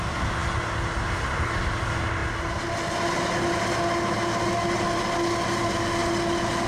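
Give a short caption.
Forage harvester chopping maize: a steady heavy engine and machine drone with a steady whine held on top.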